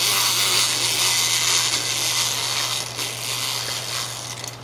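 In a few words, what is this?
toy mechanism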